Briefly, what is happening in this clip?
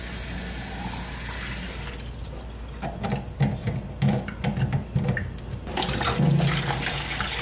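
Kitchen tap running water into and over the plastic bottle and base of a pet water feeder in a stainless steel sink. The plastic parts knock and clatter as they are handled and rinsed.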